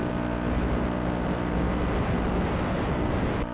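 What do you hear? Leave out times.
A steady, loud buzz made of many fixed pitches on the Stratosurfer 1.3's onboard FPV audio. It holds its pitch while the motor current changes.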